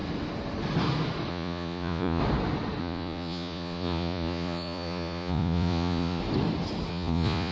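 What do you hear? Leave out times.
Automatic concrete block making machine running.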